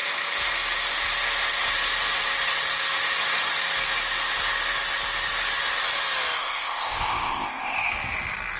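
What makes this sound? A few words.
angle grinder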